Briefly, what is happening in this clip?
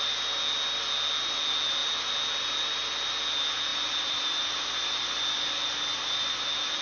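Power drill running at a steady speed with a constant whine, boring a stretcher mortise into a wooden chair leg through a long drill extension rod.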